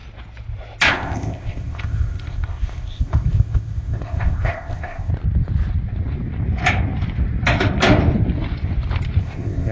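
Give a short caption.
Firewood being handled.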